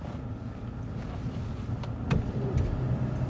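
A vehicle running: a steady low engine and road rumble, with two faint clicks a little past the middle.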